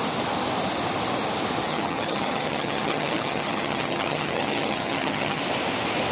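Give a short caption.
Small waterfall spilling over a stone ledge into a rocky mountain stream: a steady, unbroken rush of falling and splashing water.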